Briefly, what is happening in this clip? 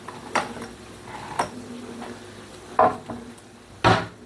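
Kitchen clatter: about ten scattered clinks and knocks of dishes and containers as someone rummages through the kitchen for salt and pepper.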